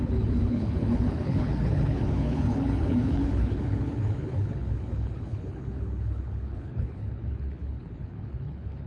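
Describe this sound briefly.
DSB IC3 (MF) diesel multiple unit running past along the platform.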